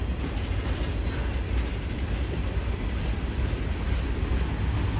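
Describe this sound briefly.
Freight cars, mostly covered hoppers, rolling past on steel wheels: a steady, loud rumble of wheels on rail.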